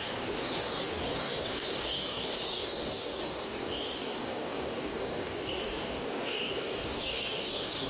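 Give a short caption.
Nature ambience: a steady rush of flowing water with birds chirping and trilling in short repeated phrases.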